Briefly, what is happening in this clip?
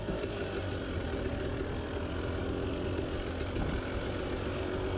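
Single-cylinder two-stroke engine of a KTM 300 XC-W dirt bike, running unevenly at varying revs.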